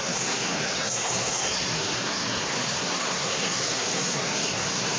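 Steady forest ambience with a constant hiss of insects, and a few short, high bird calls a little over half a second in, with fainter ones near the middle.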